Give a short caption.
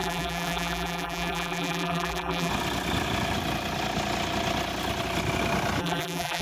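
Sonalika DI-50 RX tractor's diesel engine running as the tractor drives through roadside weeds.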